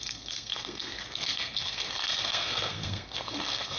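Light, irregular crinkling and small clicks from hands handling Christmas ornaments and their wire hangers.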